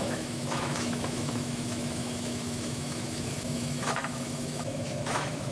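Restaurant kitchen background: a steady machine hum with hiss, and three short clatters of kitchenware, about half a second in, around three and a half seconds in and near the end.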